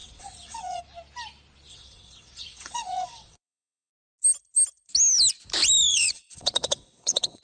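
Blue-winged kookaburra calling: a few short falling notes, repeated several times. About three and a half seconds in it gives way to a meerkat's much louder shrill squeaks that rise and fall, followed by quick clicking calls and harsher noisy calls.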